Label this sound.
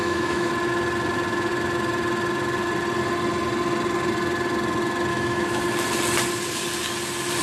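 frying pan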